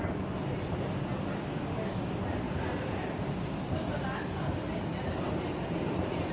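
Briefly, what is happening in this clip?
Steady running noise of an R142 subway train heard from inside the car between stations: a loud, even rumble of wheels on rail, with a little clickety-clack.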